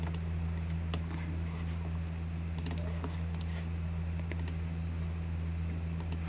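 A few scattered, separate clicks from a computer mouse and keyboard, over a steady low hum.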